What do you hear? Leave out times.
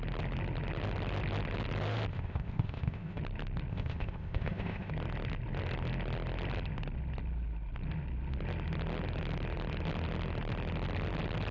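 Yamaha YF220 dirt kart engine running hard on board, loud and close with wind noise over it, its pitch rising and falling as it revs up the straights and backs off for corners.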